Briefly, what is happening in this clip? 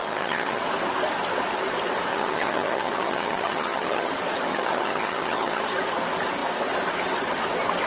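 Running water: a stream flowing with a steady, unbroken rush.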